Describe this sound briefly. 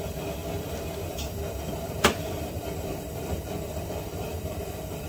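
A steady low machine rumble.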